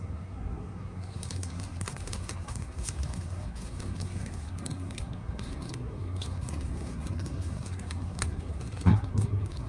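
Eastern chipmunk gnawing a peanut shell: many small, sharp crackling clicks as its teeth work at the shell, over a steady low hum. A brief low thump about nine seconds in is the loudest sound.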